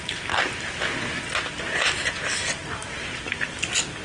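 Close-miked eating sounds: chewing and wet mouth smacks as a mouthful of rice and chicken curry eaten by hand is chewed, with irregular sharp smacks spaced a second or so apart and a quick cluster near the end.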